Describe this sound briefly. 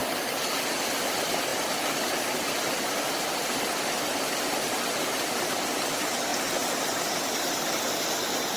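A small rocky mountain stream rushing down a series of little cascades: a steady, unbroken rush of white water.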